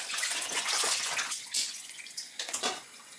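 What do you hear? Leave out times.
Raw lamb ribs being washed with salt in a bowl of water at a stainless steel kitchen sink: hands rubbing and splashing the meat.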